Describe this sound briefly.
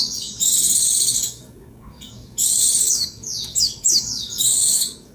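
White-eye (pleci) calling, offered as a female's call to rouse males.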